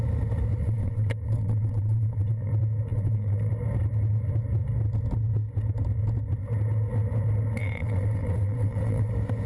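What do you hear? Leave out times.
Loud, steady rumble of wind and road vibration picked up by a handlebar-mounted GoPro Hero 2 as a bicycle rides along a wet city street, with the passing car traffic blended into it.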